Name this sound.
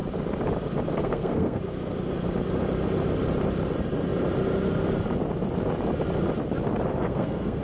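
vehicle engine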